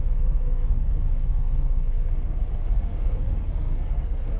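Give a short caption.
Semi-truck's diesel engine running steadily, a low rumble heard from inside the cab.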